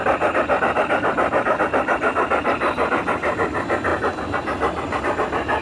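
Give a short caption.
Large-scale model steam locomotive chuffing in a fast, even rhythm.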